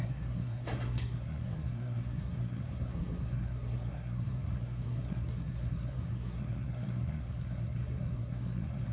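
Steady low hum filling the room, with two brief faint clicks about half a second in.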